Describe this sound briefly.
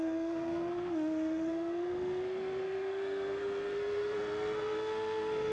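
Kawasaki ZX-6R 636 inline-four engine at high revs, recorded on board the bike with wind rush. The pitch climbs slowly on a straight.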